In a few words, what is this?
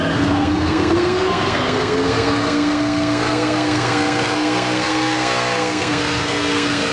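truck engine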